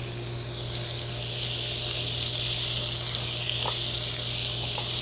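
Whole grapes, onions and jalapeño sizzling in butter in a small skillet over raised heat, the sizzle growing louder about two seconds in. A few light ticks come from a spatula stirring the pan.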